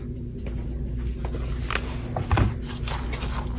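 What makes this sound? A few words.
paper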